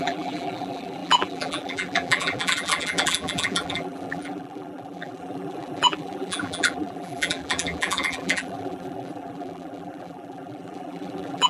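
Suburban Tool MV-14-Q optical comparator running with a steady machine hum, while its work stage is moved to pick points along a line. Two bursts of rapid clicking come from about one and a half seconds in and again from about six seconds in.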